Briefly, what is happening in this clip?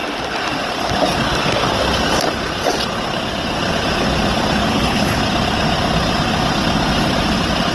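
Electric scooter ride: a steady motor whine with frequent rattles and knocks from riding over the pavement.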